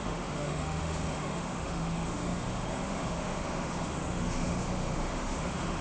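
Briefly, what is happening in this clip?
Diesel engine of a Mascarello Granmetro city bus on a VW 26.330 OTA chassis, heard from inside the cabin as the bus drives.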